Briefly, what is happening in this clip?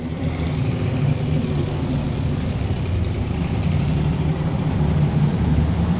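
Classic and vintage car engines running and being revved as the cars drive off one after another.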